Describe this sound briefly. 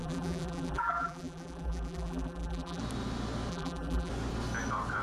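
Bombardier T1 subway car running through a tunnel, heard from inside the car: a steady low rumble and hum from its motors and wheels.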